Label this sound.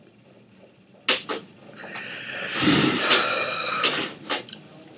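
human voice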